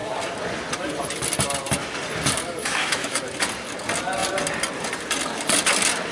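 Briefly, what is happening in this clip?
Table football in play: the hard ball struck by the plastic men and knocking off the walls, with the rods clattering, many sharp clicks and knocks in irregular bursts over a murmur of voices in the hall.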